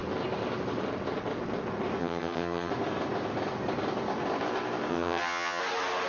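Racing motorcycle engines running, with a louder engine revving in about five seconds in, its pitch wavering up and down.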